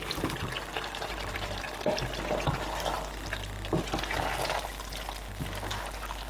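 Wooden spoon stirring thick fried egusi and pieces of cow skin in a pot, with a faint sizzle and a few soft knocks of the spoon against the pot.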